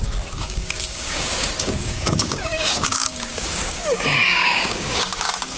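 Handling noise as a pike is unhooked with pliers: scattered clicks and scraping, with a few short vocal sounds.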